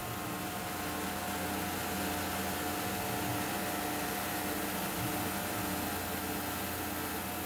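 Tormach 1100 CNC mill cutting urethane tooling board with an end mill during an adaptive roughing pass, under the steady hiss of a shop vacuum pulling off chips and dust at the cutter.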